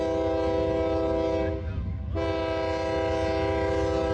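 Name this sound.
train horn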